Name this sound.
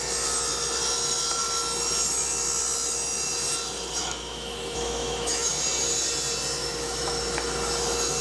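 table saw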